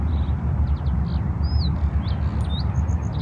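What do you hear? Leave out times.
Small birds chirping and trilling repeatedly.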